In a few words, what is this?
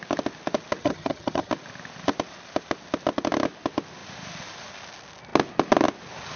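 fireworks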